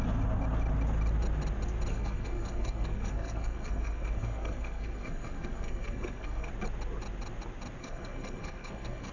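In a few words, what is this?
rumble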